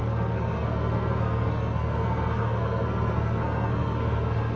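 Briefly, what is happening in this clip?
A large engine running steadily at a constant speed, giving a low, even hum that does not change in pitch or loudness.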